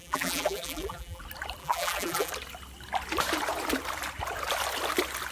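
Floodwater splashing and sloshing in irregular strokes. There is one sharp knock about one and a half seconds in.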